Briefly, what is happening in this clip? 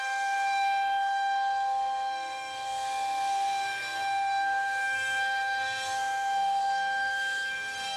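Federal Signal 2001-SRNB electromechanical warning siren sounding its steady alert signal, one unwavering pitch with harmonics above it. The horn rotates, so the loudness swells and dips slightly.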